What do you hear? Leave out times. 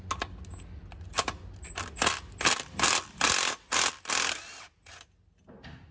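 Metal parts clinking and rattling under hand work on a Caterpillar C12 engine's overhead jake brake and rocker gear.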